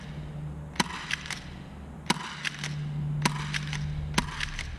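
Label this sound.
airsoft pistol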